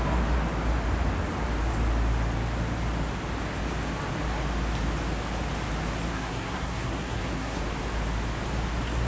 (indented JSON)
{
  "title": "Magdalenski park, Maribor, Slovenia - feeding time",
  "date": "2012-08-26 11:55:00",
  "description": "pigeons rummaging for food amongst the dead leaves in a small park surrounded by city traffic. they flew off in a group as the noon bells rang - i guess lunch break was over.",
  "latitude": "46.55",
  "longitude": "15.65",
  "altitude": "279",
  "timezone": "Europe/Ljubljana"
}